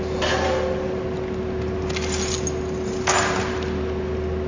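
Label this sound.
room hum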